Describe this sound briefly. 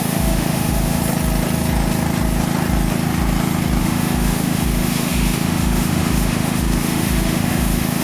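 Pressure washer running steadily, its high-pressure jet spraying a greasy manual transmission case, with a hiss of spray over the machine's steady running.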